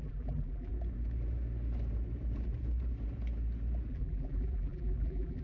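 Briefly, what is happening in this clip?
Land Rover's engine and drivetrain heard from inside the cab while driving, a loud, steady low rumble, with a few light knocks and rattles scattered through it.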